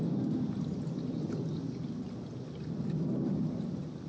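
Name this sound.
garden fountain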